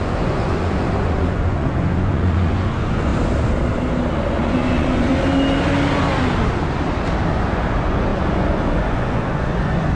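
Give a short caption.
Motorcycle engine running under way through city traffic.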